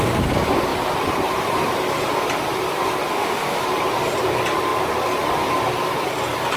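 Wanlong LXM-20 automatic stone line polishing machine running: a steady mechanical drone with a constant whine and a few faint ticks.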